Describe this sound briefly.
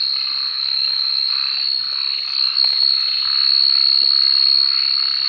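A dense chorus of many frogs croaking in rapid, overlapping calls, over a steady high-pitched trill.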